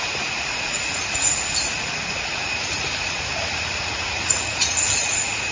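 A steady, high-pitched insect chorus, with the low rush of a shallow stream beneath it and a few faint clicks.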